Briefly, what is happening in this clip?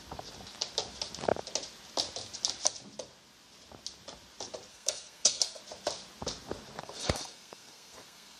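German Shepherd puppy's claws clicking and paws scrabbling on a hardwood floor as she spins after her tail.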